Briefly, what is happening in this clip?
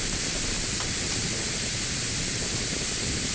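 A long log fire of white ash logs burning unattended over a bed of glowing coals, giving a steady hiss with a few faint crackles.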